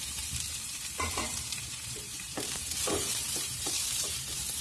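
Chopped onions sizzling in hot oil in a kadai, stirred with a wooden spatula that scrapes the pan a few times.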